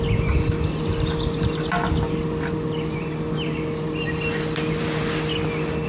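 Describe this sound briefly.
Birds chirping on and off over a steady low hum.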